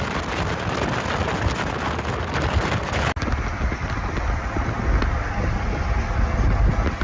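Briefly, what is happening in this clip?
Vehicle sounds across several abrupt cuts.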